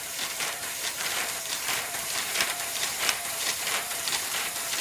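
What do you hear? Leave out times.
Lego Technic Great Ball Contraption module running: a small Lego electric motor's faint steady whine under the clatter of plastic gears and reciprocating lift bars, with plastic balls clicking against each other and the track.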